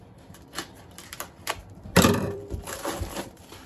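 Packs of raw chicken wings being opened and emptied into a metal bowl: plastic wrap crinkling and crackling among scattered clicks, loudest for about a second starting two seconds in.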